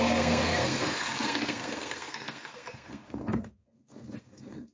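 Bosch jigsaw with a metal blade sawing acrylic glass; about a second in the motor's steady tone stops and the sound dies away over the next couple of seconds as the saw runs down. A few light knocks follow near the end as the acrylic sheet is handled.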